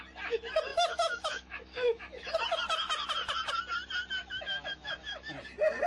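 A person laughing in quick, repeated bursts, higher pitched in the middle, cut off suddenly near the end.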